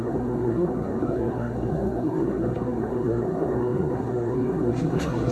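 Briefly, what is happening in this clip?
Steady low hum of room tone.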